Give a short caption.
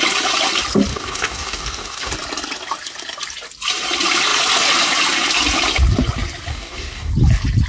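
Water from a hose pipe pouring into a pot of rice and splashing over its rim as the rice is washed.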